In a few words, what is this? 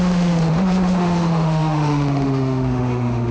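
race car engine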